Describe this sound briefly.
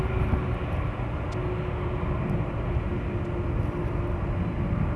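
Boeing 747-400's four jet engines running at taxi power.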